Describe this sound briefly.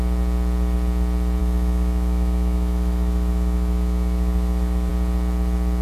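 Steady electrical mains hum, a low buzz carrying a stack of higher overtones, with no change in level.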